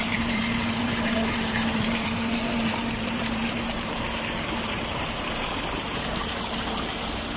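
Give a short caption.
A sheet of water from a pool water-curtain feature pouring steadily into a swimming pool, over a constant low hum.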